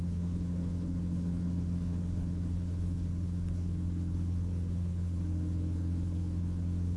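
Floatplane engine and propeller at takeoff power during the takeoff run on the water: a steady low drone with a few even overtones.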